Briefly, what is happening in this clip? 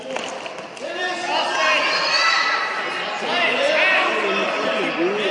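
Spectators and coaches shouting, several raised voices overlapping and echoing in a gym, with no clear words.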